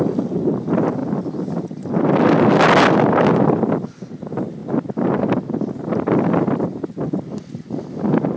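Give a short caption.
Wind buffeting the microphone in uneven gusts.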